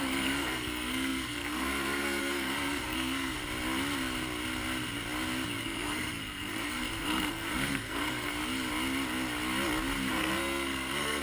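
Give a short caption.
Polaris Outlaw sport quad's single-cylinder four-stroke engine running hard at race speed, its revs rising and falling over and over as the throttle is worked.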